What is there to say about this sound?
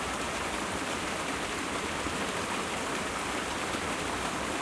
Stream Waterfall Wales
This is a recording of small waterfall, about 3ft drop, in a stream near Rhos, Wales. We had had heavy rain overnight so it was in full flow. To me it also sounds like heavy rain falling. Recorded on Zoom H4N Pro. There is some handling noise at the beginning and end.